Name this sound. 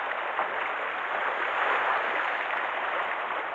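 sea waves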